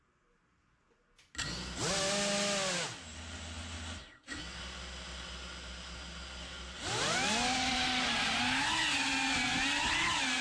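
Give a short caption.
Cinewhoop FPV quadcopter's brushless motors and propellers.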